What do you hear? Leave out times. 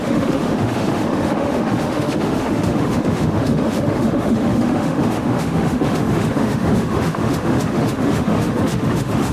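Lippmann 3862 single-toggle jaw crusher running under load and crushing rock.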